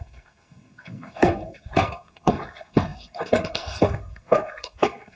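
A steady run of sharp, hard knocks, about two a second, starting a little over a second in; some carry a brief ring.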